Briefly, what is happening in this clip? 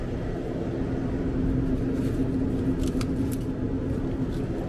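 Supermarket background noise: a steady low rumble and hum, with indistinct voices in the background.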